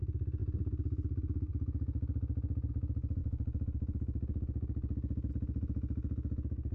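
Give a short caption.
Gas Gas dirt bike engine being restarted.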